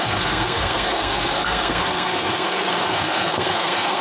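Ground beef frying in oil in the pan, a steady sizzling hiss.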